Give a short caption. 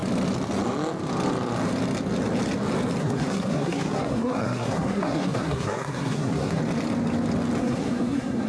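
A grid of classic saloon racing cars with their engines running together, idling steadily, with occasional revs rising and falling in pitch.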